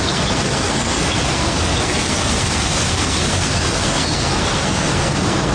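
Soft, steady outdoor ambience of wind rustling through tall reeds.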